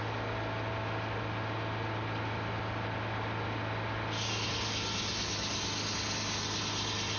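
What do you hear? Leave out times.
Frick sawmill's large circular blade ripping oak cants into fence boards, driven by a supercharged GM 4-71 two-stroke diesel running steadily under load. There are two long cuts.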